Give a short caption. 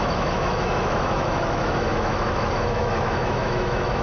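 Loud, steady engine-room din of a ship's running diesel machinery.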